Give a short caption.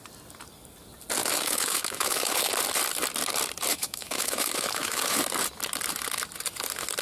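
Plastic instant-noodle packet crinkling as it is opened and handled.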